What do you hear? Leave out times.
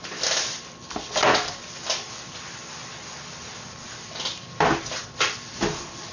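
Plastic jug and silicone spatula being handled on a stainless steel worktop: a handful of scattered knocks and clatters.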